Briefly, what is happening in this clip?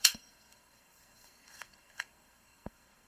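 Plastic clicks and knocks from a Black & Decker DustBuster hand vacuum as its clear dust bowl is unlatched and pulled off the body.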